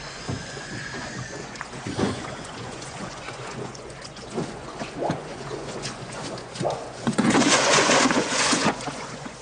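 Ambient sound aboard a boat at sea: a steady low hum, wind and scattered knocks. About seven seconds in comes a loud splash lasting about a second and a half as a freediver drops into the water on a skandalopetra dive.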